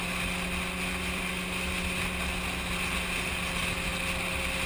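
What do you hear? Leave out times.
Sport bike engine running at a steady road speed.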